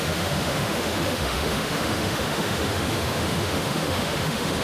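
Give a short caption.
Mountain stream rushing in white-water cascades over boulders, a steady, unbroken sound of falling water.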